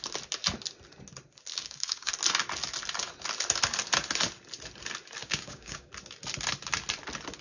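Clear plastic packaging of a scrapbooking kit crinkling and rustling as it is opened and handled by hand. The sound is sparse at first, then a dense run of crinkles starts about one and a half seconds in.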